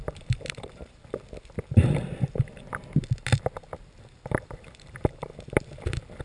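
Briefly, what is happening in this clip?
Underwater sound picked up through a waterproof camera housing: many scattered sharp clicks and knocks, with a few short swells of water noise.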